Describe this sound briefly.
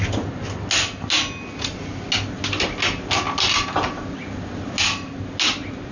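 Click-type torque wrench and ratchet on the main bearing cap bolts of a Ford 351 Cleveland: a series of sharp metallic clicks at uneven spacing as the bolts are pulled down to torque.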